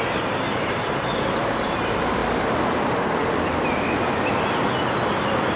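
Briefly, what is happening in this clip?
Steady traffic and street noise.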